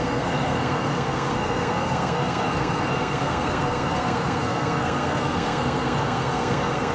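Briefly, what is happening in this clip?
Marvel 8-Mark-1 vertical bandsaw running idle with no cut: its three-phase motor, variable-speed drive and moving blade give a steady hum and whir, with the coolant pump running along with the blade.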